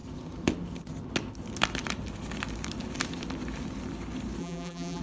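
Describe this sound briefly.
Hands crushing and crumbling Westside Barbell gym chalk blocks topped with cornstarch paste, with scattered sharp crunches and snaps.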